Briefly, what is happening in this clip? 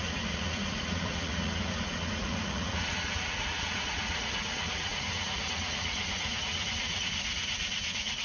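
Steady running of a mirror-processing machine, its spindle spinning the polished mirror blank while a blower runs, with a steady hiss over a low hum.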